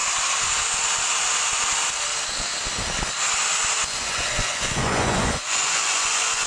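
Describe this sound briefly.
Handheld angle grinder running with its disc against a steel exhaust pipe.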